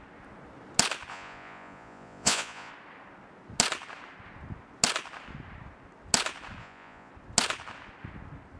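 ISSC MSR MK-22 semi-automatic .22LR rifle fired seven times in steady slow succession, about one shot every second and a quarter, each sharp crack trailed by a brief echo.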